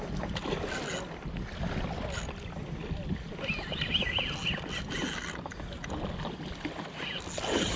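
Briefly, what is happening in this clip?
Gusty wind buffeting the microphone over choppy bay water, with a Shimano Spheros spinning reel cranked in short spurts as a hooked bluefish is fought on the line.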